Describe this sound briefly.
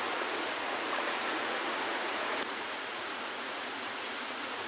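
Shallow river rushing steadily over rocks and stones.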